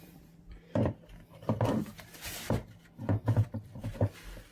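Hard plastic clacks and clicks from a Kenwood Blend-Xtract personal blender's jar and blade unit being handled with the motor off: the jar is lifted off the motor base and the blade cap is worked loose. The loudest clack comes about a second in, with another sharp one near the middle and a cluster of lighter clicks after it.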